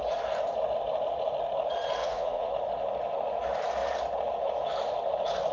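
Radio-controlled toy dump truck driving with a load of soil: a steady, high electric gear-motor whine, with short gritty scraping and rattling bursts several times.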